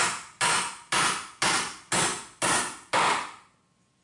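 Hammer driving galvanized, ridged box nails into a 2x4 of salvaged lumber, in steady blows about two a second. Seven strikes, each dying away quickly, then the hammering stops shortly before the end.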